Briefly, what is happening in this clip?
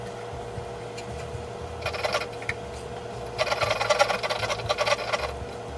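Small three-cornered needle file scraping along the steel pilot screw threads of an auger bit, in short bouts of rapid strokes with pauses between, cleaning up the threads.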